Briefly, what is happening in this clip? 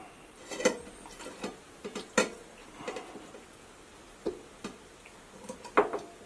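Metal rotisserie spit and fork clinking and tapping against a ceramic plate as they are worked into a raw game hen: scattered sharp clicks.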